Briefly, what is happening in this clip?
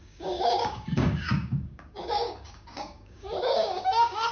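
Baby laughing in repeated bouts, with a few sharp knocks as a small ball hits the tile floor.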